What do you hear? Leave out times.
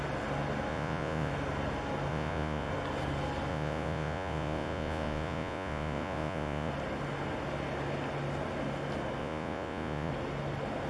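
A vessel's engine running as a steady rumble with a throbbing low hum, under a loud rush of wind and water noise.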